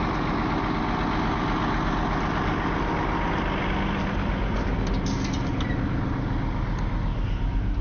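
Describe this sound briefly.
The diesel engine of a Cat 349 EL excavator idling steadily.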